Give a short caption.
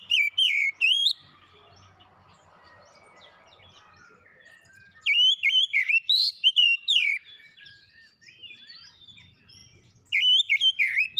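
Oriental magpie-robin singing in full voice (gacor).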